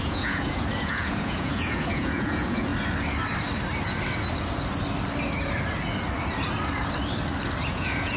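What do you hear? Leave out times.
Outdoor bird and insect ambience: scattered short bird calls over a steady high insect buzz, with half a dozen sharp clicks.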